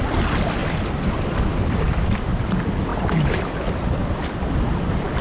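Wind noise on the microphone over the rush of river water, with occasional light splashes and drips from the double-bladed kayak paddle strokes.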